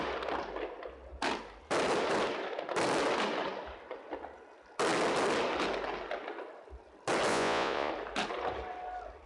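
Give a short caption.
Fireworks display.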